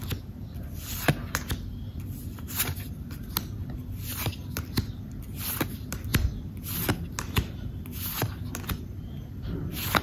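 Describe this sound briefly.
Oracle cards being flipped through by hand, one card slid off the front of the deck at a time.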